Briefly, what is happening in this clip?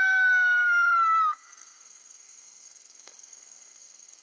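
Two-reed Pup Howler coyote call blown by mouth.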